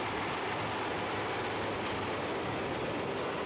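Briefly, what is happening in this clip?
Komatsu crawler bulldozer's diesel engine running steadily under load as the dozer pushes soil with its blade.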